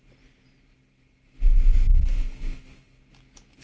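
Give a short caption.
Computer keyboard typing and mouse clicks as a value is entered in a software field, with a few loud, dull, low thumps picked up by the microphone.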